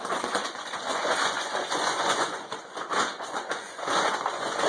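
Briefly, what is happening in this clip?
Empty plastic dog food bag crinkling and rustling without a break as a puppy pushes into it and tugs at it.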